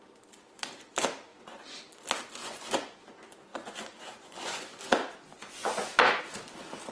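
Folding knife slitting packing tape along a cardboard shipping box: irregular scraping strokes of the blade through tape and cardboard, with a few sharper, louder scrapes and knocks in the second half.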